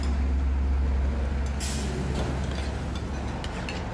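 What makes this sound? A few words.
vehicle engine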